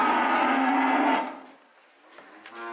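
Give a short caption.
Holstein dairy cows mooing.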